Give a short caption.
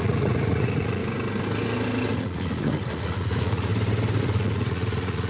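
Engine of a moving vehicle running at a steady speed, with an even low hum.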